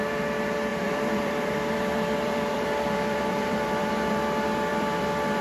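Steady hum of several fixed tones over a faint hiss, unchanging throughout.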